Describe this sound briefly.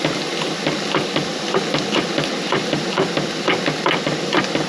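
Chef's knife knocking on a wooden cutting board while slicing tomatoes and dicing garlic.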